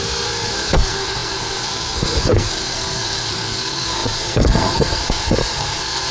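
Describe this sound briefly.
High-pressure sewer jetter running steadily, its engine-driven pump jetting water down a blocked drain line through the hose.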